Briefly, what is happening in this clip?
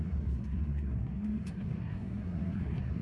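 Steady low rumble of engine and road noise heard from inside a moving vehicle, with a constant drone.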